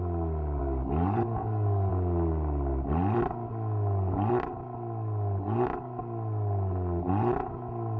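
Audi S1's 2.0 TFSI turbocharged four-cylinder through a Remus non-resonated cat-back exhaust, revved in about seven short, sharp blips. The revs climb quickly and fall away slowly each time, with a crack from the exhaust at each peak.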